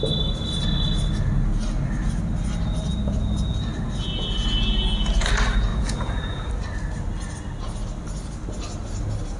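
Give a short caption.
Marker pen writing on a whiteboard: soft strokes with short high squeaks of the felt tip on the board, and a few sharp taps as the marker meets the surface.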